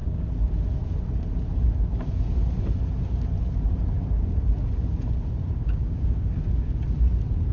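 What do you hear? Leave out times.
Jeep driving, a steady low engine and road rumble heard from inside the cabin.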